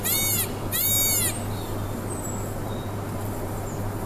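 Male Indian peafowl calling: two short, loud, high-pitched cries in quick succession in the first second and a half, each rising and then falling in pitch, over a steady low hum.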